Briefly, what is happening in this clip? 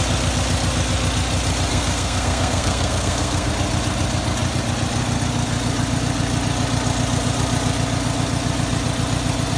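Engine of a 1997 Sears Craftsman riding mower running steadily at idle, with no change in speed.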